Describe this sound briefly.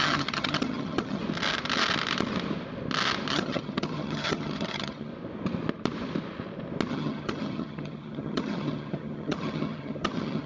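New Year fireworks going off all around.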